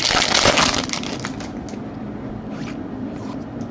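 Foil wrapper of a 2019 Bowman's Best baseball card pack being torn open and crinkled, loudest in about the first second, then fainter rustling as the cards are handled.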